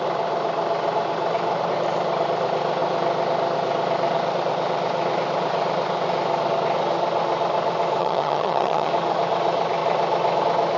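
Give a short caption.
Branson 2515 compact tractor's diesel engine running steadily while its boom pole hoists a roof truss.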